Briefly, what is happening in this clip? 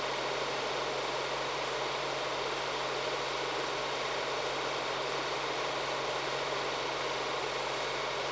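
Homemade 300-watt heat gun running steadily, its fan pushing air through the nichrome heater and out of the nozzle: an even airy rush with a low hum beneath it.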